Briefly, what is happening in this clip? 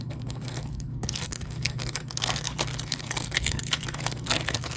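Foil wrapper of a 2021 Donruss Optic football retail pack being torn open and crinkled: a few light clicks.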